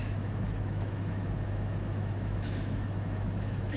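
Steady low hum with an even hiss: the background noise of the recording, with no speech.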